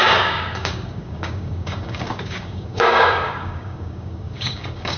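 Kitchen knife chopping a carrot on a plastic cutting board: two sharp chops about three seconds apart, each ringing off briefly, with a few lighter taps between.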